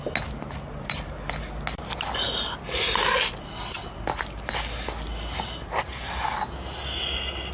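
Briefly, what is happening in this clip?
Stone pestle scraping wet pounded chili paste around a stone mortar and into a coconut shell: several rough scrapes.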